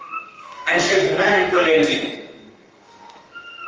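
A man speaking, bracketed by two short high-pitched gliding calls, one that rises and falls just after the start and one that falls near the end.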